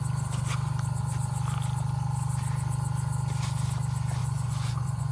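Night insect chorus: crickets chirring in rapid high pulses over steady mid-pitched trills, with a steady low hum underneath.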